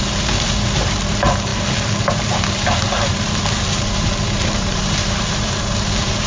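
Fried rice and egg sizzling steadily in a nonstick frying pan as a spatula stirs and tosses it, with a few short clicks of the spatula against the pan.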